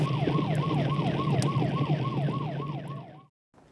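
Emergency-vehicle siren in a fast yelp, its pitch sweeping up and down about three times a second, fading out and going silent shortly before the end.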